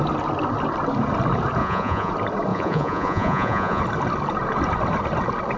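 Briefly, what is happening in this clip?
Muffled underwater noise with gurgling air bubbles, heard through a diver's camera in its underwater housing.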